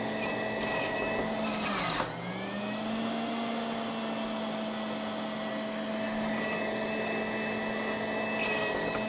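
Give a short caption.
Breville centrifugal juicer running with a steady motor whine.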